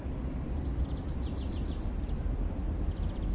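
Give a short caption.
City park ambience.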